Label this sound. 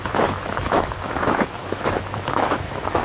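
footsteps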